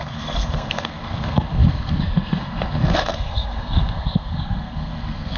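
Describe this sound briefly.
A football place kick.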